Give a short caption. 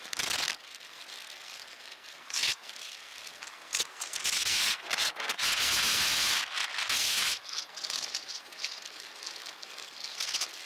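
Wind and ride noise rubbing on a moving camera's microphone: a steady rough hiss.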